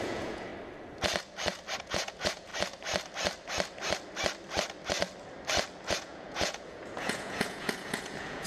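Airsoft rifle firing a string of about twenty single shots, roughly three a second, with a short pause a little past the middle.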